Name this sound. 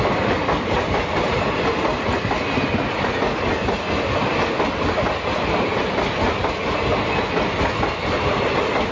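train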